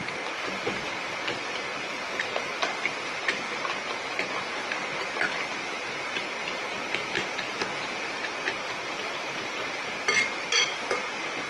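A fork beating eggs in a ceramic plate: faint, irregular clicks of the tines against the plate over a steady hiss, with a quicker cluster of clicks near the end.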